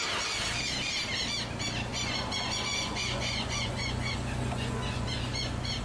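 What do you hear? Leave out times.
A flock of birds chirping and squealing in a dense, continuous chorus.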